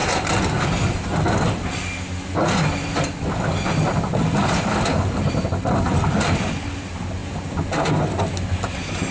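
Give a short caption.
Komatsu hydraulic excavator working in boulders: its diesel engine runs steadily while the bucket scrapes and knocks against rock, with loud crunching clatters of stones at irregular moments.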